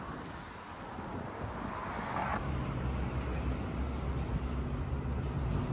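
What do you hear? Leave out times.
A poodle barks a couple of times, short and sharp.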